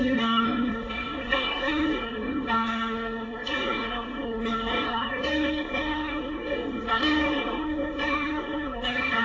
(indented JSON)
{
  "title": "Redemptorists' church, Kraków, Poland - (880) Bells",
  "date": "2022-01-02 12:00:00",
  "description": "Binaural recording of Redemptorists' church bells at noon on Sunday.\nRecorded with Sennheiser Ambeo headset.",
  "latitude": "50.04",
  "longitude": "19.94",
  "altitude": "215",
  "timezone": "Europe/Warsaw"
}